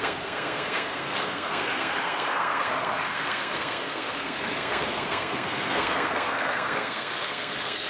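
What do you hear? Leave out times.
Loaded freight wagons rolling past on the curve.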